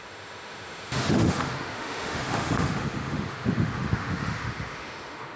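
A road vehicle passing close by on a street: a sudden loud rush of engine and tyre noise about a second in that fades over the next few seconds.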